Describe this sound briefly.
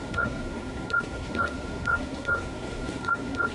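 Keypad tones of a Nokia N97 mini: about twenty short, same-pitched beeps at an irregular typing pace, one per key pressed on its slide-out QWERTY keyboard.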